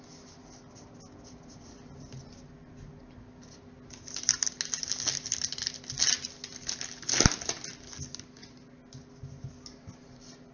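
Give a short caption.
Soft card handling.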